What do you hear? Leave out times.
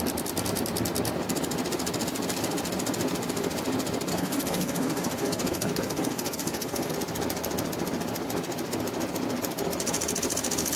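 Motorised hand movements of an analogue perpetual calendar wall clock driving the hands and calendar subdials forward as the clock sets itself to the synced date and time: a fast, even mechanical ticking.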